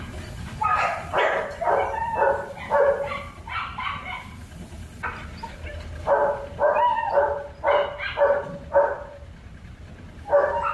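German shepherd puppies barking and yipping in quick bouts of short, high calls, with a lull in the middle and a last few yips near the end.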